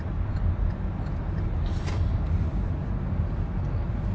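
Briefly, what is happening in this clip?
Steady low rumble of a car heard from inside the cabin, with a few light clicks.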